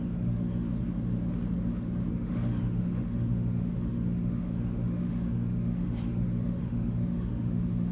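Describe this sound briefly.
Steady low background hum.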